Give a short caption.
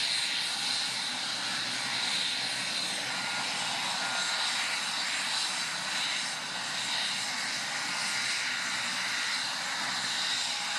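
AgustaWestland AW139 helicopter's twin turbine engines running steadily on the ground: a loud, even rush with a steady high whine that does not change.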